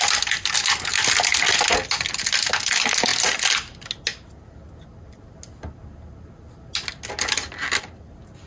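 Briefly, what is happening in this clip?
Toy packaging being opened by hand: plastic crinkling and tearing in two longer bursts, with scattered clicks and taps of small plastic pieces being handled.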